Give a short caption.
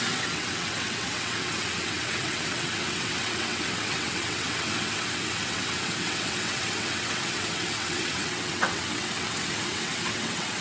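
Onion, ham and pineapple sizzling steadily on a flat-top griddle.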